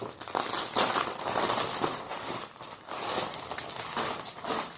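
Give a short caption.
Plastic garment packaging crinkling and rustling as it is handled, in uneven bursts.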